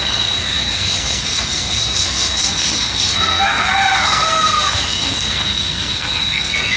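A rooster crowing, once about three and a half seconds in and again near the end, over a steady high-pitched insect drone.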